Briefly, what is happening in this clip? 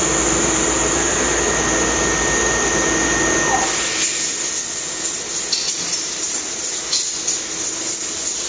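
Laser engraving machine marking a titanium-coated steel dart barrel: a steady machine hum with a high whine and a lower held tone.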